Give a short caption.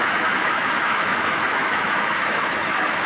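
Steady running noise of CNC machinery in a machine shop: an even rushing sound with two faint, steady high-pitched whines, unchanging throughout.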